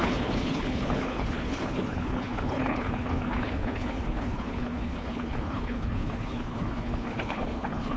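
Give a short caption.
Electric bike's hub motor whining as it rides, over steady wind and tyre noise.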